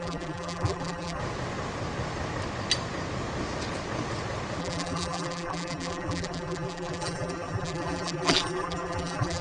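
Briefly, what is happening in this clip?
Steady drone of a diesel engine running.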